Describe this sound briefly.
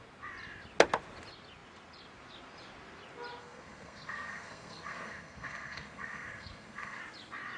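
Crows cawing over and over in short series of harsh calls. A few sharp clicks or knocks cut through.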